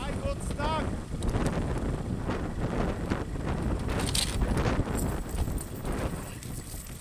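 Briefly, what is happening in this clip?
Wind buffeting the microphone, with scattered clinks and rattles of metal snow chains being handled at a car's front wheel.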